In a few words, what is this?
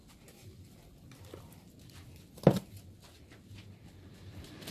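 mortar scraping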